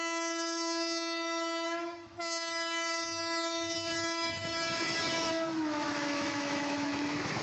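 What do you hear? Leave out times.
WAP-4 electric locomotive's air horn sounding two long blasts.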